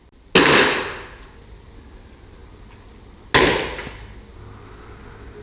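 Two shots from a Daystate Alpha Wolf 5.5 mm (.22) pre-charged pneumatic air rifle, about three seconds apart, each a sharp crack with a tail that dies away over about a second.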